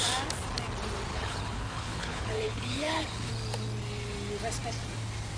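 Steady low rumble with faint, scattered voices of people talking in the background.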